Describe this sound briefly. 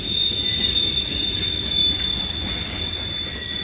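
Two long freight trains rolling past at once, tank cars and double-stack intermodal container cars, with a steady rumble of steel wheels on rail.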